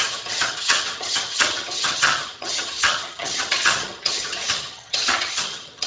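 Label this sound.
toy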